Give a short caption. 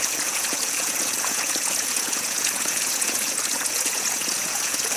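A steady, high-pitched insect chorus.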